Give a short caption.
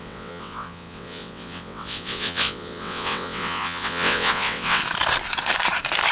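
Bread dough being kneaded by hand in a small bowl: sticky squishing and tearing of the dough.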